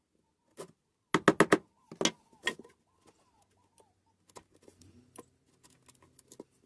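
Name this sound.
chisel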